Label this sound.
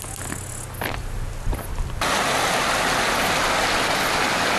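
water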